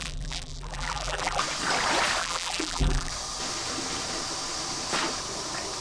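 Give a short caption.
Water flowing and splashing, with scattered clicks and knocks.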